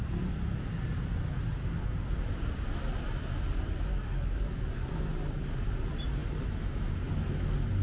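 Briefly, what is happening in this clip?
Busy city street traffic, cars and motorbikes passing, with a steady low rumble.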